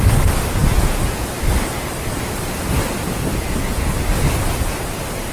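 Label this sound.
wind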